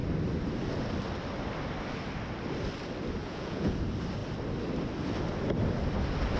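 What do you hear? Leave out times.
Whitewater rapids rushing steadily around a kayak running them, with wind noise on the microphone.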